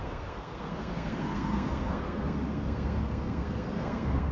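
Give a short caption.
Road traffic running along a town street, with cars passing close by.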